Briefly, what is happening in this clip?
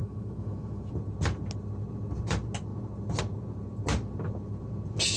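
Kitchen knife cutting carrot on a cutting board.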